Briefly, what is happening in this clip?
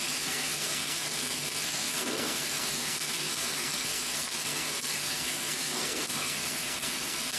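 Meat and kimchi sizzling steadily on a hot Korean barbecue grill, with a few faint pops and ticks. The heat is high enough that the kimchi is starting to burn.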